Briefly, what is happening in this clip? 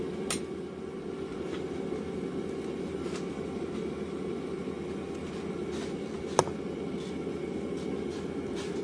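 A steady mechanical hum with a faint held tone that creeps slightly upward in pitch, with a few light clicks and taps scattered through.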